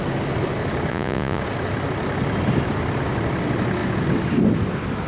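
Steady low engine rumble, with a few short knocks about two thirds of the way through.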